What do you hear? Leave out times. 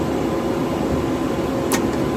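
Steady hum and whine in the cockpit of an Embraer jet with its APU running and supplying electrical power. Several sharp clicks of overhead-panel switches and knobs being worked stand out over the hum.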